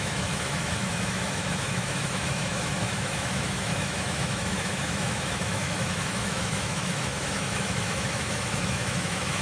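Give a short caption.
TAIHO belt-type quartz sand colour sorter running: a steady, dense hiss of machine noise.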